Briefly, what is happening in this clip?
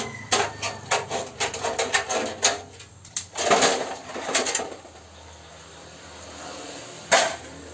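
Tin snips cutting used corrugated zinc roofing sheet: a run of short metal snips, broken by several louder rattles of the thin sheet as it is shifted and bent.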